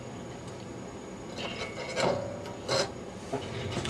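Scraping and rubbing with two sharp clicks, about two and three seconds in, the first followed by a brief metallic ring: small tools being handled at a soldering bench.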